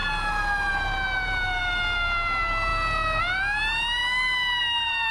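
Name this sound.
siren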